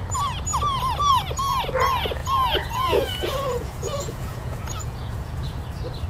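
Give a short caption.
German Shorthaired Pointer puppies whimpering and yipping.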